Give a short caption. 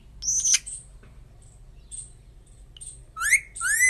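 Indian ringneck parakeet calling at close range.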